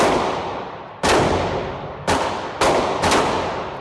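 Ruger LCR revolver fired five times, first about a second apart and then in quicker succession, with another shot just at the end. Each shot is a sharp crack followed by a long, echoing decay in the indoor range.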